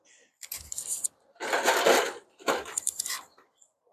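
Thin disposable aluminum foil tray being handled, crinkling and rattling in three short bursts, the middle one the loudest.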